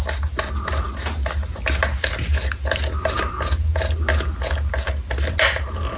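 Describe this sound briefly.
Hand screwdriver driving small screws into an RC car's plastic chassis: a run of light irregular clicks and scrapes.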